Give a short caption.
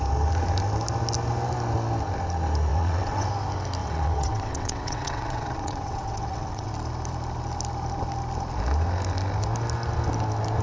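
Snowmobile engine running underway.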